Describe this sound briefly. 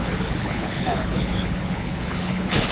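Outdoor street noise.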